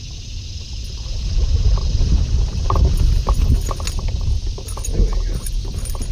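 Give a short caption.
Wind buffeting the microphone while a fish is fought and landed from a boat deck.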